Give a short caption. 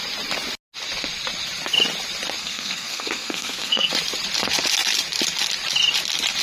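Cooking noises at a small gas-canister camping stove: scattered clicks and knocks in the pot.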